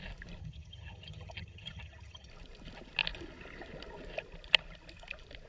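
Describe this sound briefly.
Water heard underwater by the submerged camera.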